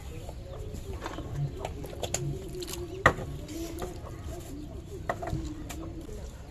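Cut brinjal pieces swished by hand in a bowl of water and lifted out onto a steel plate: light splashes and scattered knocks of wet pieces against metal, the loudest a sharp knock about halfway through.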